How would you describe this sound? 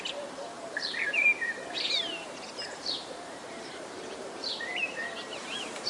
Bluetit sparrows blackbird audio
Audio from video clips recorded this morning, Thurs 29 April 2021, in South Yorkshire. Blue tit right at the start of the recording. Some breeze has got picked up by the microphone on the camera. The bluetits are nesting in our garden and I've been filming them coming and going. They often perch and sing before going into the nestbox. Sometimes it's other bluetits visiting the garden rather than just the two who are nesting.
blackbird, bluetit, field-recording, garden, sparrows